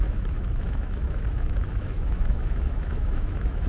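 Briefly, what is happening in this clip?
Steady rain falling, with scattered drops ticking over a constant low rumble.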